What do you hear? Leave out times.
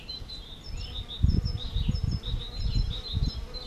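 Honeybees buzzing as they forage on blossoms, under songbirds chirping throughout with short rising and falling calls and quick runs of high notes.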